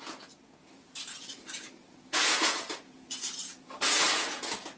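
Loose plastic LEGO bricks clattering as a hand rummages through a pile of pieces, in several bursts, the loudest a little over two seconds in and about four seconds in.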